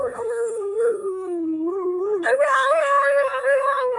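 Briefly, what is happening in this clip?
Husky howling in long calls that slide up and down in pitch.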